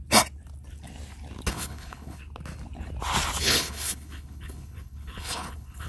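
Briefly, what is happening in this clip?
English bulldog panting in short, fairly even breaths.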